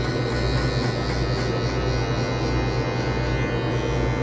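Electric hair clippers, fitted with a 1.5 guard and the lever closed, buzzing steadily as they cut short hair on the side of the head.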